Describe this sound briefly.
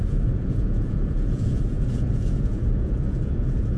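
Steady low rumble of an Airbus A380 cabin in cruise: engine and airflow noise, even and unbroken.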